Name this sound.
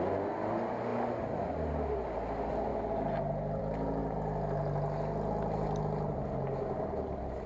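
car engine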